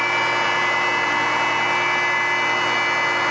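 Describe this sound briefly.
Industrial wide belt sander running, its motors giving a steady hum and whine under the rasping hiss of abrasive belts sanding a wood panel as it feeds through.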